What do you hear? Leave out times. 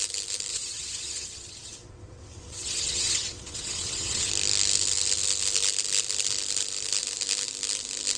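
High-voltage sparks from a 7 kV neon sign transformer crackling across a plastic bag laid on an aluminium baking tray: a dense, rapid crackle.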